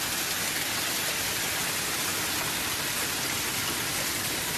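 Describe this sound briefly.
Hail and rain falling steadily in a storm, a dense even hiss.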